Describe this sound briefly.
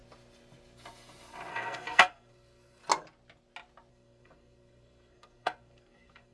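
Capehart flip changer's record-turnover mechanism cycling.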